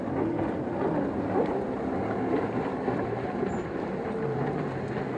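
Racing jet ski engine running hard, its whine rising and falling in pitch as the craft turns and speeds past, over a loud rushing noise of spray and wind.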